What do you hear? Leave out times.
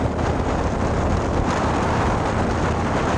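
Heavy wind buffeting the microphone on a moving motorcycle at highway speed, with the engine and road noise running steadily underneath.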